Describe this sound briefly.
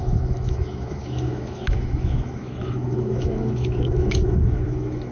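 Bow-mounted electric trolling motor running with a steady low hum, with occasional small clicks and knocks.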